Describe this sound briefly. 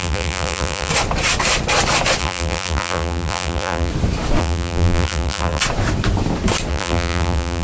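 Paintbrush bristles brushing wet Polycrylic clear coat onto the EPO foam fuselage of an RC airplane: a quick, uneven series of scratchy strokes that thins out later on.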